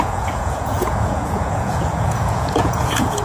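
A low steady background hum with a few faint, scattered knocks and clicks.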